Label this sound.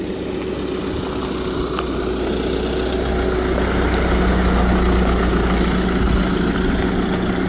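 car engine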